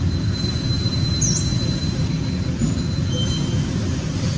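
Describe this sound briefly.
Steady low rumbling outdoor background noise, with a few faint, brief high chirps and thin whistled tones over it.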